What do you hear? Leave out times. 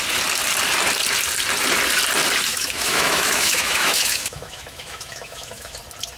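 Running water splashing onto spinach leaves in a bamboo basket as a hand swishes and turns the leaves to rinse them.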